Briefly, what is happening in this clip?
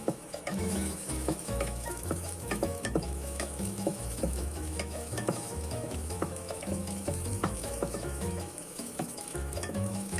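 Onions frying in hot oil in a nonstick pot: a steady sizzle with frequent clicks and scrapes as a wooden spatula stirs them against the pan.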